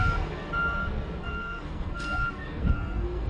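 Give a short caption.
Garbage truck backing up.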